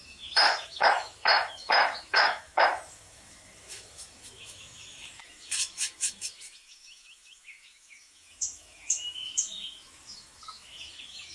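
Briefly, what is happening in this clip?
Stone pestle pounding in a granite mortar, crushing ginger.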